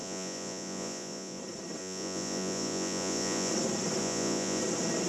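Erickson S-64 Aircrane heavy-lift helicopter running, its twin turboshaft engines and rotor giving a steady high whine over a dense rumble that grows a little louder in the second half.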